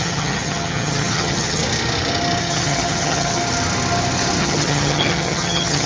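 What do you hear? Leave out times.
Steady traffic noise heard from inside a car's cabin in slow city traffic: engines running with a low rumble, and no sharp events.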